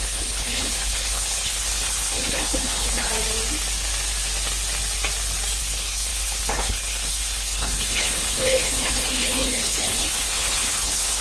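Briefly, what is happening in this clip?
Boiled potato and paneer cubes sizzling steadily as they fry in oil in a kadhai, with a few sharp clicks and scrapes of a metal spatula against the pan.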